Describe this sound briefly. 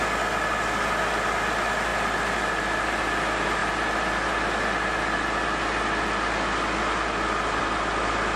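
Truck-mounted core drilling rig's power unit running steadily: an even engine drone with a constant high whine over it.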